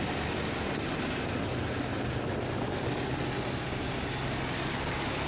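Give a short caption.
ATV engine running steadily while riding, with wind rushing over the microphone.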